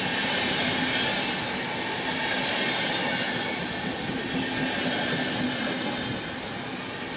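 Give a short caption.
InterCity passenger coaches rolling past at speed, a steady loud rumble and rush of wheels on rail.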